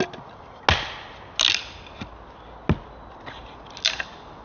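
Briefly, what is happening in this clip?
Hatchet chopping a pine board on a wooden chopping block.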